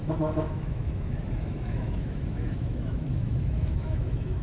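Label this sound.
vehicle horn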